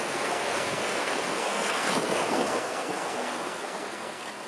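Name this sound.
waves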